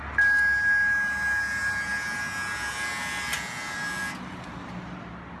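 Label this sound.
gate lock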